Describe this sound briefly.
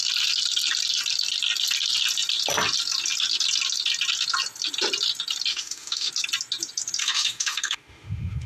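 Spring rolls deep-frying in hot oil: a steady sizzle with fine crackling that thins out as they are lifted from the oil in a wire strainer.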